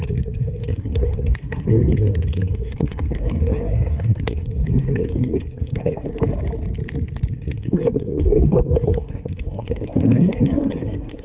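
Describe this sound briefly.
Underwater sound picked up by a camera beneath the surface: a continuous low, muffled rumble of moving water, with many small clicks and crackles throughout.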